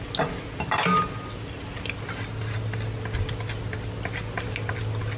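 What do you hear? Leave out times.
Block of Parmesan grated on a long handheld rasp grater in a quick, even run of about seven strokes.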